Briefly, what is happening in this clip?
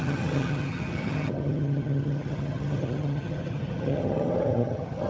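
Car engines running as a line of cars drives past at low speed, one after another.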